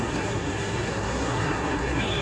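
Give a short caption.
Steady background noise of an open-air street stall.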